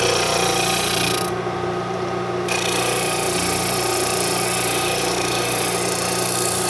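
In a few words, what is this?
disc sander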